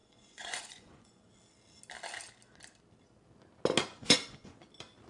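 Whole garam masala spices being tipped off a ceramic plate into an electric spice grinder's jar, rattling, with clinks of plate on jar. Two sharp clinks a little before and after four seconds in are the loudest.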